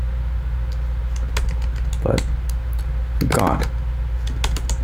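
Computer keyboard typing: scattered sharp key clicks starting about a second in, over a steady low hum.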